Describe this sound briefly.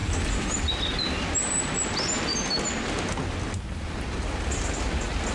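Steady rain falling.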